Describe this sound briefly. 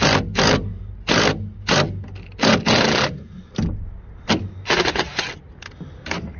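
Cordless impact wrench hammering in short on-and-off bursts as it runs out the E14 bolts on the front strut's upper mount.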